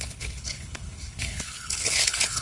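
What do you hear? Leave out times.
Knife scraping and cutting through wild mushroom stems, with dry leaf litter crinkling under the hands: a run of small scrapes and crunches.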